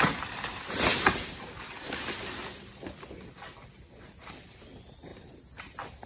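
Short rustling, crunching noises, several in the first two seconds and a couple more near the end, against a quiet outdoor background.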